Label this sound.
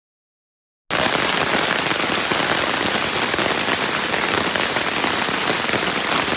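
rain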